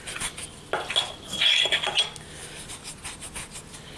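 Silver coins clinking against each other, a handful of sharp metallic clicks between about one and two seconds in, with a short high ring.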